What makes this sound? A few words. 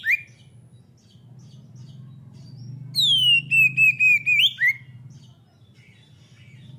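magpie-robin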